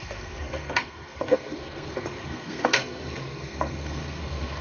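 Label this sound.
plastic housing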